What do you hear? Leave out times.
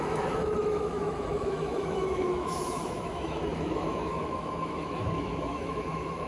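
BART Fleet of the Future train pulling in along the platform and slowing, its motors whining and falling steadily in pitch over the rumble of the wheels.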